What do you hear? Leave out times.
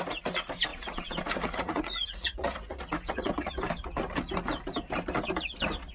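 Young Golden Laced Polish chickens clucking while pecking and scratching at gravel: a dense run of quick little clicks and ticks.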